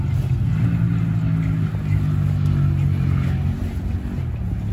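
A low, steady engine drone that shifts slightly in pitch about half a second in and again near the end.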